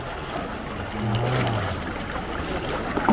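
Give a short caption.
Canoe paddles dipping and splashing in calm water over a steady wash of water.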